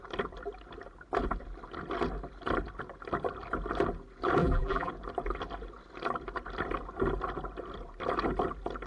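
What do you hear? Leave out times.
Kayak moving through choppy sea water, with waves slapping and splashing against the hull at irregular moments, over a low rumble of wind on the microphone.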